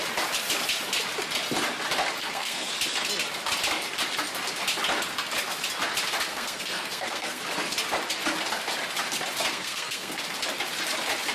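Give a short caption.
Golf-ball-size hail falling with heavy rain, a dense, steady patter of hailstones striking a concrete patio and lawn.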